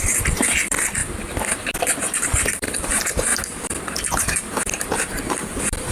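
Close-miked mouth chewing a handful of rice and fish curry, with many small, irregular wet clicks and crunches.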